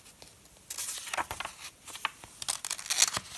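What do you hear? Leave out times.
Paper pages of a picture book being handled and turned by hand: faint papery rustles and soft flicks, a couple of isolated ticks early on.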